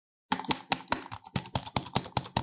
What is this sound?
Angry PC computer user - wild mouse click scrolling
agression, angry, audio, click, clicking, computer, crazy, impact, loser, lost, mad, mind, mouse, nerd, pc, scrolling, slamming, table, weird, wild